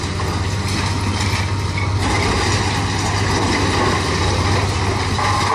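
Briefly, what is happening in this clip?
Liebherr 954 excavator's diesel engine running with a steady low hum, while its hydraulic breaker hammers in three loud bursts of rapid blows.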